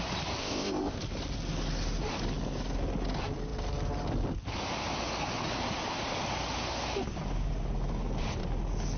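Truck's diesel engine running with the hydraulics engaged to tip the load off the body: a loud, steady mechanical noise with a few short rising whines near the start.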